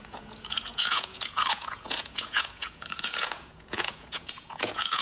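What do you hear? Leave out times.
Close-miked crunching and chewing as crunchy food is bitten and eaten, many crisp bites in a row.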